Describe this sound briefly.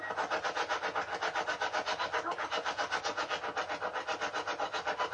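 Spirit box sweeping through radio stations.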